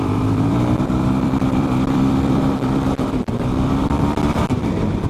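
Suzuki DR-Z400E single-cylinder four-stroke dirt bike engine running under throttle while riding. Its pitch climbs a little at first and then holds steady, with a brief drop in sound about three and a half seconds in.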